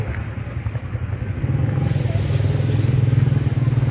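Small motorcycle engine idling steadily close by, growing louder about one and a half seconds in.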